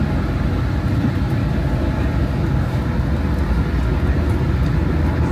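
Steady low rumble and faint hum inside a parked electric car's cabin during DC fast charging, with no sudden sounds.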